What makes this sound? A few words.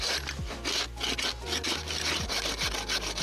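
bow saw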